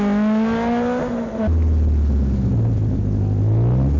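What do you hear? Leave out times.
Rally car engines revving at a stage start line, one car after another. Each driver blips the throttle again and again, so the pitch climbs and falls.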